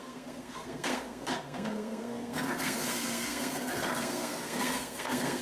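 Electric centrifugal juicer running with a steady motor hum while carrots are pushed down the feed chute with the plunger and shredded. Two sharp knocks come about a second in, then heavier grinding through the second half.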